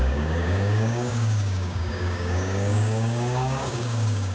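Turbocharged Mitsubishi Lancer's 4G15 MIVEC four-cylinder, fitted with a 3-inch downpipe, accelerating hard through the gears. The revs climb, drop at an upshift about a second in, climb again and drop at a second shift near the end. A high whine rises and falls along with the revs.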